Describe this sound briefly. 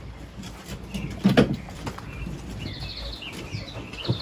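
Small birds chirping in the background.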